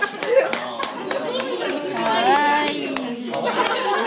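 Scattered hand clapping from a small audience, irregular claps, with voices talking over it.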